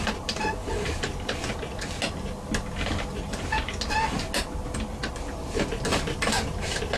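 Scattered small metallic clicks and taps from the underside mechanism of a Singer 201K sewing machine as it is handled and oiled, with a few sharper clicks, the loudest about four and a half seconds in.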